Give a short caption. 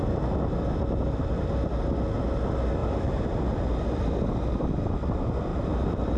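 Ural Gear Up sidecar motorcycle under way, heard from just beneath the rig: wind buffeting the microphone and tyre and road rumble over the running of its air-cooled boxer twin, loud and steady, with a faint thin whine above it.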